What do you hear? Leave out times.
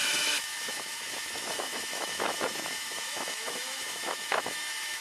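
Electric arc welding on sheet steel.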